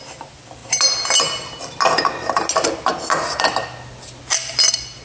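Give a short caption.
Hand wrench and bolts clinking against the metal of a vintage motorcycle engine while the magneto is unbolted from its base. The sound is a series of sharp, ringing metallic clinks in several bunches.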